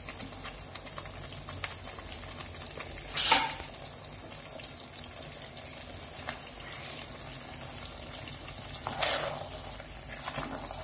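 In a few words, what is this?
cooking pot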